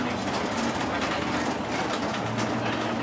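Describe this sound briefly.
Interior of a bus on the move: the engine running with a low steady drone while the cabin rattles and clicks continually over the road surface.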